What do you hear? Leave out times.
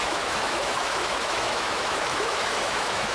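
Shallow, fast stream rushing steadily past the ice edge, an even water noise.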